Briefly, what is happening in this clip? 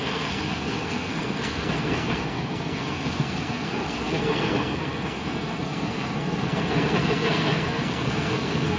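Double-stack intermodal freight cars rolling past.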